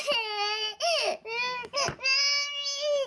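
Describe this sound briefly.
A baby's crying.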